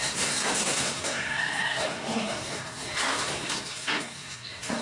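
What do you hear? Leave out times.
Domestic fowl calling.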